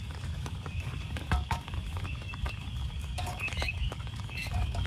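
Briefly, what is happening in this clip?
Rain pattering on the tent.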